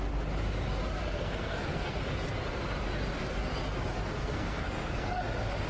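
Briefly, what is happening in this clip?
Busy airport terminal ambience heard while walking: a steady low rumble under background voices and chatter of people around.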